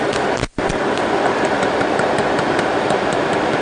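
Handling noise from a 12-volt tire inflator being turned over in the hands: a few sharp clicks and knocks in the first second, the loudest just before a brief dropout, then faint ticks over a steady background hiss.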